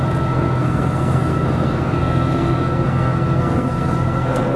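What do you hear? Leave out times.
JR Central Series 85 diesel railcar running at speed: a steady low drone from its diesel engine mixed with wheel-on-rail rumble, with a thin steady whine and a few faint clicks over it.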